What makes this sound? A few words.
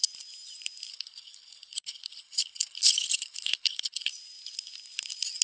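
LEGO bricks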